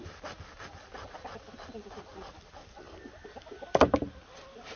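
Knife cutting through a thick mat of sprouted wheat with short sawing strokes, the dense roots crackling. About four seconds in comes one much louder thump.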